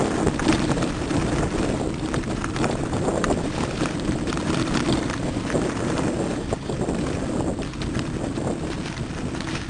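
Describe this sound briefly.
Wind buffeting the microphone of a camera on a mountain bike ridden along a rocky singletrack, with a constant rattle and clatter of tyres on stones and the bike shaking over the rough ground.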